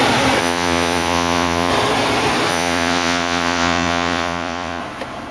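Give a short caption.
Cabin climate-control blower fan rushing steadily.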